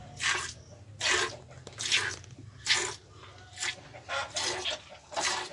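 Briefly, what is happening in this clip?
Hand-milking a cow.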